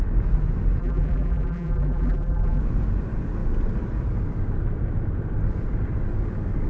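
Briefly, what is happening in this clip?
Steady deep rumble of a car on the move: engine and road noise.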